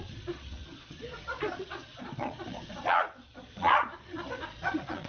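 A pet dog barking twice, about three and four seconds in, each bark short and loud.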